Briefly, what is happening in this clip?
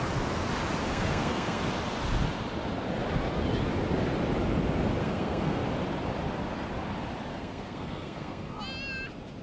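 Ocean surf breaking and foaming up a sandy beach, swelling and fading in slow waves, with wind buffeting the microphone.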